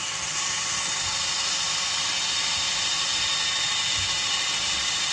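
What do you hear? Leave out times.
Toy 4-channel RC helicopter's small electric motors and spinning rotor blades giving a steady high-pitched whir.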